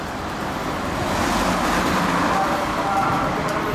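A road vehicle passes by on the street, its tyre and engine noise swelling to a peak about one and a half seconds in and then fading away.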